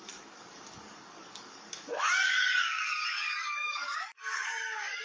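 A few faint clicks, then about two seconds in a child breaks into loud, high-pitched screaming, breaks off for a moment just past four seconds, and screams again.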